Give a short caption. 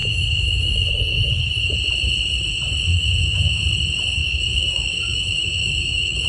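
Crickets and other night insects chirring in a steady, unbroken high-pitched chorus, faint, with a low rumble underneath.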